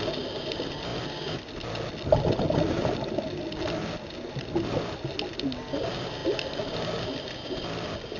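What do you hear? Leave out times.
Underwater scuba sound.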